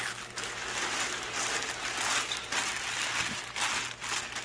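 Thin plastic shipping bags crinkling and rustling as they are handled and rolled down by hand, over a steady low hum.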